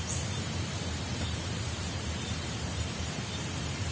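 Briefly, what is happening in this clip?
Steady rushing hiss of falling water.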